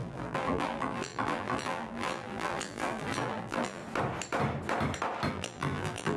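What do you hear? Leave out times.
Hand hammer striking wooden concrete formwork boards.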